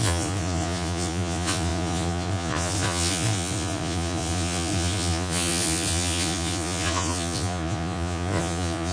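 Eggplant pieces frying in hot mustard oil in a kadai, a steady sizzle. A metal spatula clicks and scrapes against the pan a few times as the fried pieces are lifted out, over a steady low hum.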